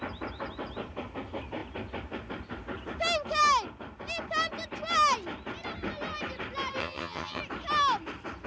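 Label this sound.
steam train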